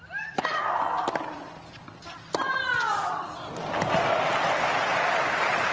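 A tennis rally: three sharp racket hits on the ball, two of them with a player's grunt that falls in pitch. From about four seconds in, the crowd applauds and cheers as the point ends.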